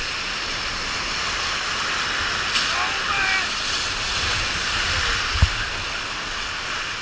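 Whitewater rapid rushing steadily around a raft running it, with a few low thumps on the microphone, the sharpest about five and a half seconds in.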